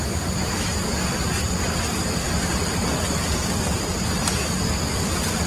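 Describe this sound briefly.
Insects trilling steadily in two high, unbroken tones over a low steady hum.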